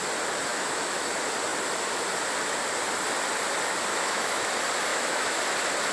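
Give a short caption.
Loud, steady rush of river rapids below a waterfall, an even hiss of tumbling water.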